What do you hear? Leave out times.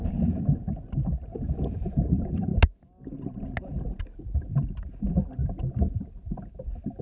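Muffled rumbling and splashing of water against a waterproof camera housing, with many small knocks.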